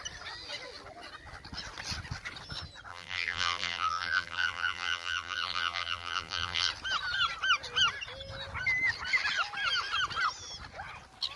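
A flock of black-headed gulls calling as they crowd in to be fed: a rapid string of short rising-and-falling calls, several a second, starting about three seconds in and thinning out near the end.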